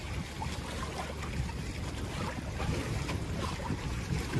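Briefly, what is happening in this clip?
Constant Camber 23 trimaran under sail: steady rush and splash of water along the hulls, with wind buffeting the microphone and scattered small splashes and ticks.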